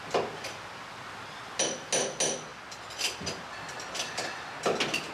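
About eight sharp metal knocks and clinks at irregular intervals as a large tractor-crane tyre is worked onto its split wheel rim.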